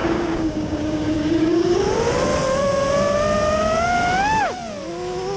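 FPV quadcopter's motors and propellers whining, the pitch following the throttle: it falls at the start, climbs steadily for about four seconds, drops sharply about four and a half seconds in as the throttle is cut, then rises again.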